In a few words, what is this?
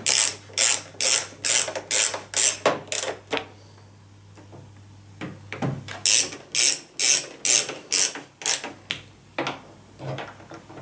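screwdriver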